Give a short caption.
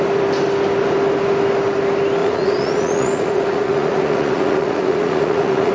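ATC CNC router spindle running with a steady high whine as its bit cuts through MDF, over a constant noisy hiss.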